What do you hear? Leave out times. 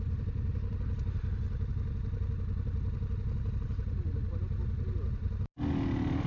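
Enduro dirt bike engine running as it is ridden, the engine note rising and falling with the throttle.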